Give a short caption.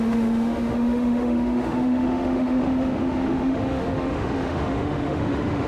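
JR Kyushu electric multiple-unit trains pulling out along the platform: a loud, steady rumble of wheels on rail, with a motor whine that rises slowly in pitch as a train gathers speed.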